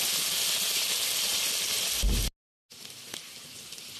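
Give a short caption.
Pork sisig frying and sizzling in a pan while it is stirred, a utensil clicking against the pan now and then.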